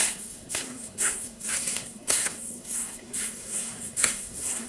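Green spatula stirring a dry mix of semolina, maida flour and sugar in a red bowl: soft, gritty scraping strokes, about two a second.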